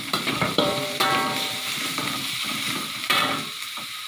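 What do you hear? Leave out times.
Spice paste sizzling in hot oil in a metal wok, with a metal spatula stirring and now and then scraping and knocking against the pan.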